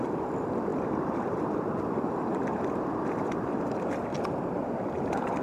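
Steady rush of fast-flowing water from a flooded dam, with a few faint clicks in the second half.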